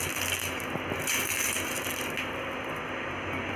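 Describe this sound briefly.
Oil sizzling and crackling on a hot tawa as it is spread with a silicone brush, with a steady hiss and many small scattered pops.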